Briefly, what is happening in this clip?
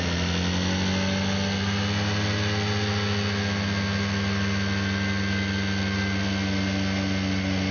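Bajaj Chetak scooters' two-stroke engines revving hard.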